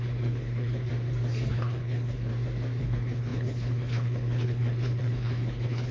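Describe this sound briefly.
A steady low hum, with faint scattered clicks and scuffs from a cat and a puppy wrestling on a leather couch.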